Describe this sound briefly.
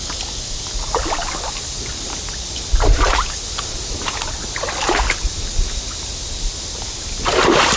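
Shallow creek water trickling as a steady hiss, broken by scattered splashes and rustles.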